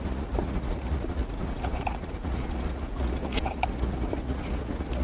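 Steady low rumble of wind buffeting the microphone, with a few faint, light clicks, the clearest pair about three and a half seconds in.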